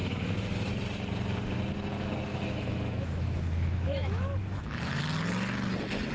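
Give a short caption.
Lifted pickup truck engines revving as the trucks churn through a mud pit, the pitch rising and falling with the throttle.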